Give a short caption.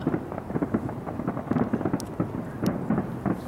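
Fireworks show: aerial shells bursting one after another in quick succession, their booms overlapping into a continuous rumble.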